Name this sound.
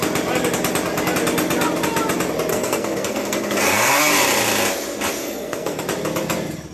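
chainsaw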